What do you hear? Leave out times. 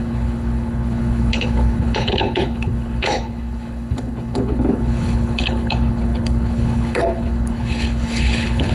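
Steel bolts and nuts clinking and scraping as they are picked up and fitted to pillow block bearing mounts on a steel locomotive truck frame.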